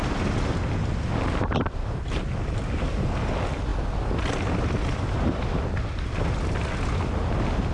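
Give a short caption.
Wind buffeting a helmet-mounted camera's microphone as a mountain bike runs fast down a dirt trail, with a few short knocks from the bike going over bumps.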